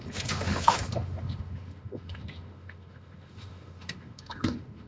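Fishing line hissing off a spinning reel as the cast flies out, for under a second, then quieter water lapping with a few small clicks.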